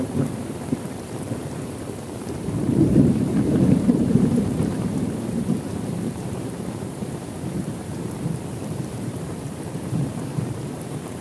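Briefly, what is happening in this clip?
Steady heavy rain with rolling thunder. Three peals.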